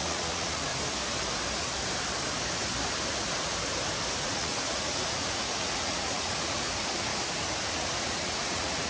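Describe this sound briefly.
Fukiware Falls, a broad curving waterfall, with its river running fast over the bedrock: a loud, steady rush of water.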